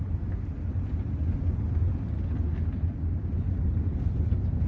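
A vehicle driving along an asphalt road: a steady, fluctuating low rumble of engine and tyres, with wind buffeting the microphone.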